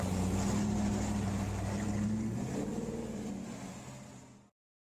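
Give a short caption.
Off-road race truck's engine idling steadily under crowd chatter.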